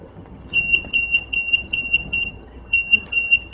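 Store anti-theft security gate alarm beeping: a high-pitched beep about four times a second, in runs of six or so with short pauses between them, starting about half a second in. This is the signal of a tagged item being carried through the exit gate.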